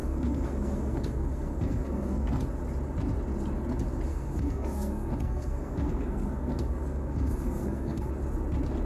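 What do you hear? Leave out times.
Steady low rumble of a car's engine and tyres, heard from inside the cabin as it creeps forward in slow traffic on a snowy road.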